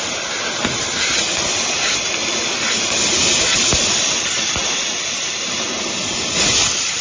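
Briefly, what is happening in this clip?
Fiber laser cutting head cutting 0.3 mm aluminium sheet: a steady high hiss of assist gas from the nozzle, with a few sharp pops.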